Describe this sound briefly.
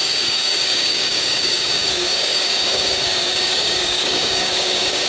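Ryobi cordless drill driving a step bit through a car's sheet-metal deck lid, enlarging pilot holes to 3/8 inch.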